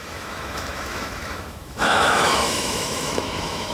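A person breathing during a pause in talk: a quiet drawn-in breath, then about halfway a sudden louder exhale that fades away over a second or so.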